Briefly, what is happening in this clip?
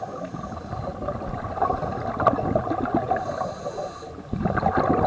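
Scuba regulator exhalations heard underwater.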